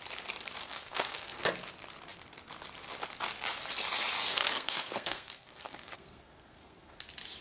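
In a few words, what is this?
plastic wrap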